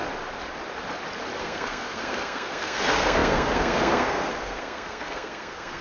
Kıran Mahallesi, Menteşe/Muğla, Turkey - Waves
Karya Beach Camp, night time, sounds of waves